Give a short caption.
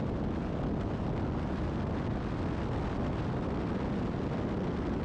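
Steady rumble of wind buffeting an exterior-mounted camera and tyre and road noise at highway speed, alongside a passing tractor-trailer.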